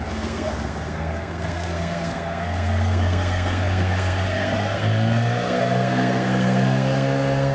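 Small boat's outboard motor running at low speed, then throttled up about five seconds in, its pitch rising and then holding higher as the boat gets under way.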